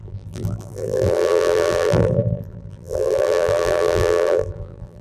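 Steam locomotive's three-chime whistle blowing two long blasts, each about a second and a half, a chord with steam hiss over it, heard from a passenger coach behind the engine.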